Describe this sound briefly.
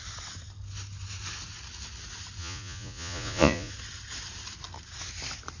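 Stray cats eating dry food: a run of small crunching and crackling clicks.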